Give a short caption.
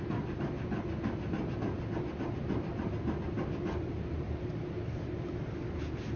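Fingernail scratching and rubbing at black car paint that brake fluid has softened over nearly a day.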